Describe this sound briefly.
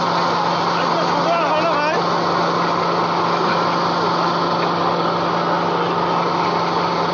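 Small electric feed pellet mill running steadily under load while extruding feed pellets: a continuous machine drone with a strong low hum.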